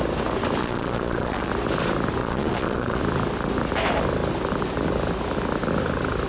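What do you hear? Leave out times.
Siamese cat purring steadily while his head and chin are rubbed.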